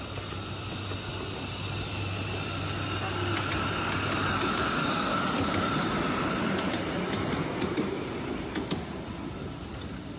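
A miniature ride-on railway train passing by. It grows louder to a peak about halfway through and then fades, with a run of sharp clicks as it goes past.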